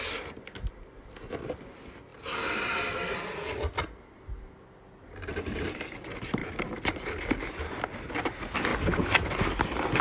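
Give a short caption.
A serrated blade cutting and scraping along packing tape on a cardboard carton.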